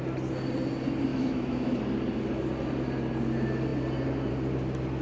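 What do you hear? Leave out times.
Steady low hum of a large railway station concourse, with a faint wash of indistinct background noise over it.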